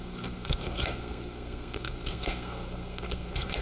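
Kitchen knife slicing a small onion into rings on a wooden cutting board: faint, sharp taps of the blade meeting the board at irregular intervals, the clearest about a second in and two and a half seconds in.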